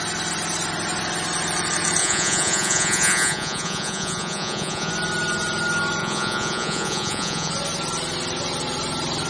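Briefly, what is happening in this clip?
Wanlong WLCNC-500 bridge saw cutting granite with its water-cooled diamond blade: a steady motor hum under a hissing, grinding cut.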